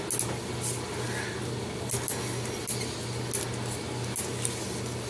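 Small hand tools being handled at close range: a scatter of light, sharp clicks, about eight of them at uneven intervals, over a steady low hum.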